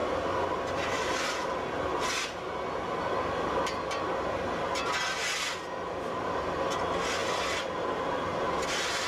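Steady drone of shop machinery with a constant hum, over which a long-handled tool scrapes across a steel machine table in five rasping strokes of about half a second each, with a few light metal clinks between them.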